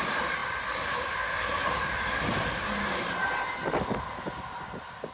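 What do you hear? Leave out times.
A long South Western Railway passenger train running through a station.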